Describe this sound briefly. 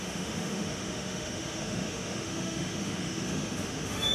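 Otis hydraulic elevator car in travel, heard from inside the cab as a steady low hum.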